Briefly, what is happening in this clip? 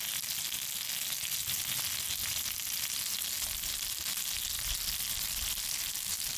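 Sea trout fillets frying in melted Wagyu beef fat in a cast-iron pan: a steady sizzle with fine crackling throughout.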